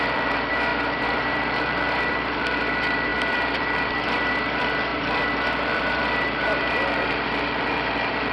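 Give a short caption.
1956 Farmall Cub's four-cylinder flathead engine running steadily while the tractor is driven, heard close up from the driver's seat.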